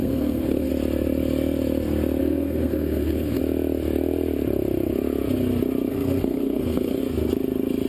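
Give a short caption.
Dirt bike engine running continuously as it rides along a trail, heard up close from the bike itself, with the engine note shifting as the throttle is worked.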